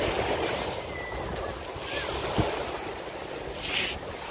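Wind buffeting the phone's microphone: an irregular low rumble under a steady hiss, with a brief louder hiss about three and a half seconds in.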